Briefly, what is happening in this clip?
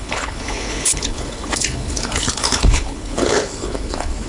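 Close-miked eating sounds: fingers mixing rice into wet duck masala gravy on a steel plate, with chewing. Many short sharp wet clicks.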